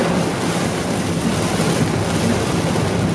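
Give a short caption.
Heavy rain beating on a moving car's windscreen and roof, with tyres hissing through water on a flooded road and a steady low hum from the car.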